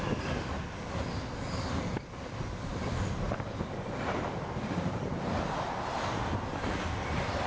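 Container freight train's wagons passing close by, a steady rumble of wheels on the rails, with a couple of sharp knocks about two and three and a half seconds in.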